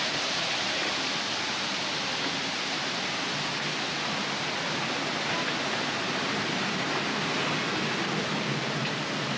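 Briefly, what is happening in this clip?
Steady rush of flowing water from the waterfall and rocky river, an even hiss with no rhythm.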